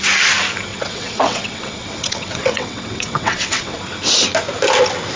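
A kitchen knife knocking now and then on a thick round wooden chopping block, in scattered short knocks, with a couple of brief rustles.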